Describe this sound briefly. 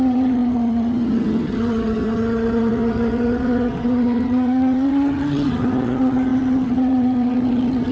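Honda CBR600RR inline-four engine heard from the rider's seat while riding, its pitch climbing and dropping back several times with throttle and gear changes. Wind rushes over the microphone underneath.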